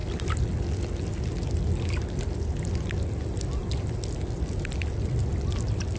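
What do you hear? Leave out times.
Water trickling and dripping: a steady low hiss with scattered light ticks.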